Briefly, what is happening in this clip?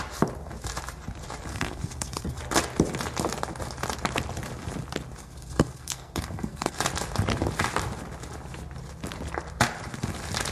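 Hands crushing and crumbling crunchy dried dye blocks: dense, irregular crunching and crackling as chunks break and grind into powder, with louder sharp snaps now and then.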